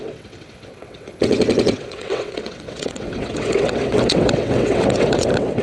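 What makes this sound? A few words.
paintball marker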